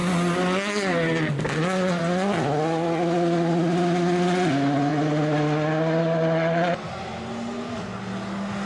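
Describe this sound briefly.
Skoda Fabia R5 rally cars' turbocharged 1.6-litre four-cylinder engines driven hard, the pitch climbing and dropping with throttle and gear changes.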